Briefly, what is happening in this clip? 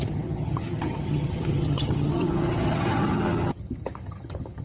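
Tennis balls struck by rackets and bouncing on a hard court, sharp knocks scattered throughout.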